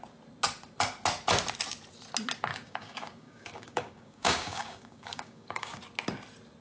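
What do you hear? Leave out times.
Cleaver chopping and cracking king crab legs on a wooden cutting board: a run of sharp, irregular knocks and shell cracks.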